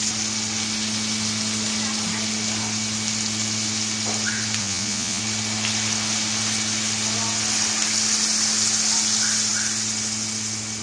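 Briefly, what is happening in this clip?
Octopus pieces frying with onion and garlic in oil in a wok.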